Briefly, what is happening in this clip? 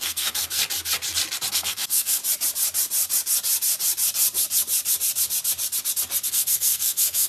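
Hand sanding of a rust-spotted steel sickle blade with cloth-backed sandpaper: rapid back-and-forth rasping strokes of abrasive on bare metal.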